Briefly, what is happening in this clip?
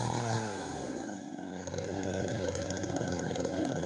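Gasoline chainsaw cutting firewood logs at full throttle.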